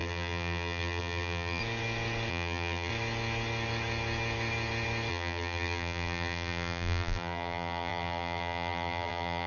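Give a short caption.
Small two-stage electric vacuum pump running steadily with a humming note, evacuating refrigerant recovery tanks through manifold hoses.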